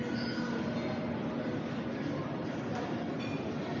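Steady indoor shopping-mall din: a dense, even wash of background noise with a faint low hum through the first half.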